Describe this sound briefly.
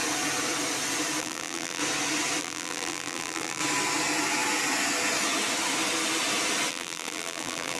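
Steady machine noise, likely sawmill equipment running: an even hiss with a faint low hum under it, with no distinct strokes or cuts.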